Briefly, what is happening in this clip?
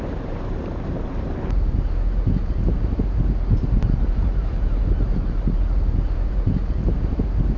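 Waterside ambience on a busy harbour river: wind buffeting the microphone over a low rumble of boat engines and water.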